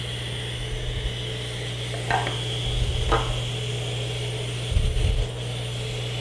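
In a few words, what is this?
table saw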